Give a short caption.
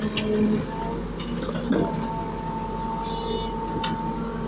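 Case 770 backhoe loader's diesel engine running with a steady hum while its bucket digs into earth and stones, giving scattered clinks and knocks of stone.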